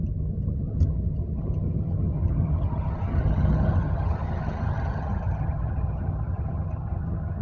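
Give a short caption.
Steady low road and engine rumble heard from inside a car driving slowly behind a semi-trailer truck.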